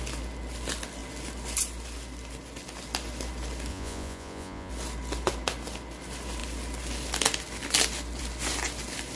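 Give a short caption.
Black plastic parcel bag and bubble wrap crinkling and crackling as a package is handled and pulled open, with irregular sharp crackles throughout. A steady low hum runs underneath.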